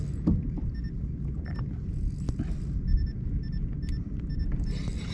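Spinning reel being cranked against a hooked fish, with faint short high ticks from the reel over a steady low rumble of wind and water on the microphone; a brief hiss comes near the end.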